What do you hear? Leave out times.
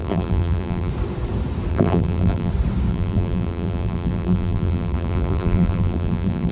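A 1970s colour CRT television (RBM A823 chassis) running after its power-supply repair.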